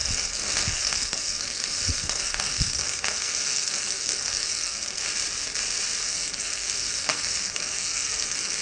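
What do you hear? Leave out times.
MIG welder arc running a weld bead on steel plate.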